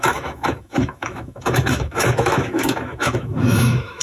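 Craft supplies and scissors being handled and set down on a hard tabletop in a search for scissors: scattered taps and clicks, with two sharper knocks about a second apart near the middle.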